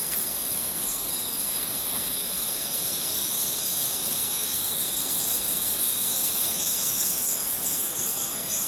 recorded at Iracambi, a NGO dedicated to protect and grow forest